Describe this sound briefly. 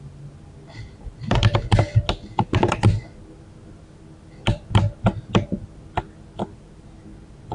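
Keys of a 60% mechanical keyboard pressed one by one with a single finger.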